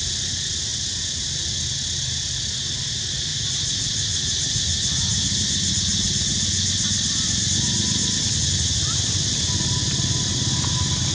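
Insects buzzing steadily in a high chorus, with a fast pulsing trill joining in about four seconds in, over a low steady rumble.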